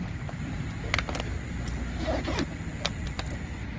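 A bag being handled by hand: a few sharp clicks and rustles over a steady low rumble.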